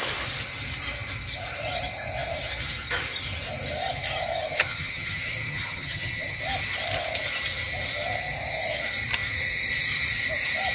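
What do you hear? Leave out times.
Garden scissors snipping amaranth stems, with a sharp click now and then, over a steady high hiss.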